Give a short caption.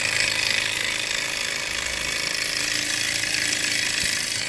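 Miniature Stirling engine running steadily on a small flame, its piston and flywheel making a fast, even mechanical clatter as it drives a small generator.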